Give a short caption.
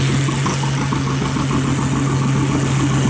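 Farm tractor engine running steadily under load as it pulls a weight-transfer sled down the track.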